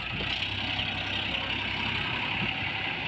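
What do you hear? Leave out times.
Farmtrac Champion tractor's diesel engine running steadily under load while hauling a fully loaded soil trolley.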